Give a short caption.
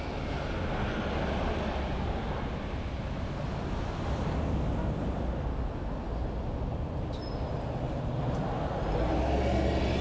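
City street traffic: cars and other motor vehicles running past on the road.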